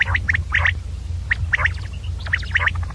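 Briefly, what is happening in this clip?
Common quail calling over and over.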